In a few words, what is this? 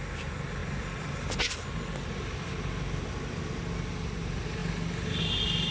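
vehicle engine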